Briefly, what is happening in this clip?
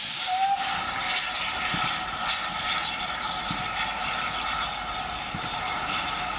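GWR Manor-class steam locomotive 7827 Lydham Manor letting off steam.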